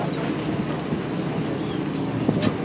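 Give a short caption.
A whale-watch boat's engine running with a steady low hum, with wind blowing across the microphone.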